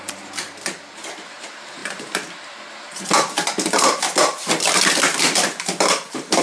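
Plastic sport-stacking cups being stacked and unstacked at speed on a mat: a fast, dense clatter of plastic clicks that starts about three seconds in, after a few faint taps.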